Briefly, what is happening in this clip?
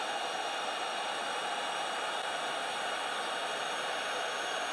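Parkside PALP 20 A1 cordless air pump running steadily, blowing air into a rubber boat's inflatable chamber.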